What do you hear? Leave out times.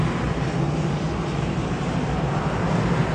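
A field of dirt modified race cars running laps, their V8 engines making a steady drone.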